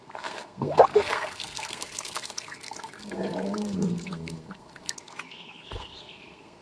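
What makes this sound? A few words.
raven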